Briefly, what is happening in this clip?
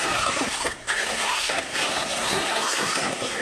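Arrma Kraton 6S BLX RC truggy driven hard on dirt.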